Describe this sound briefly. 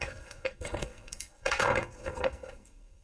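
Hands working striped ribbon and card stock on a craft mat.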